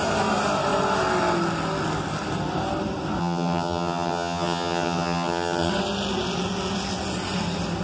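Pure Stock dirt-track race car engines running at speed on practice laps, their pitch rising and falling as the cars go around the oval.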